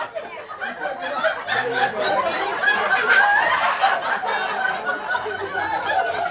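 A roomful of people chattering and laughing over one another, with a few sharp taps near the start.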